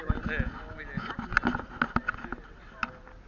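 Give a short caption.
Several people's voices talking and laughing indistinctly, mixed with scattered knocks and clatter.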